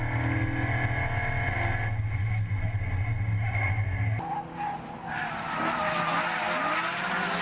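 Supercharged BMW E92 M3's V8 heard inside the cabin during a drift, held at high revs in a steady drone. About halfway through it cuts to the car heard from outside: engine revving and tyres squealing as it slides.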